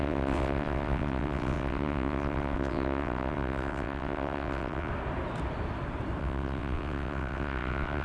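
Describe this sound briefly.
Airbus A380-861 with four Engine Alliance GP7200 turbofans flying past on final approach and landing.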